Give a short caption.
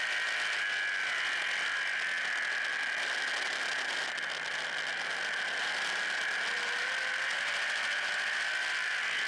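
Modified race car's engine at racing speed, recorded onboard: loud and continuous.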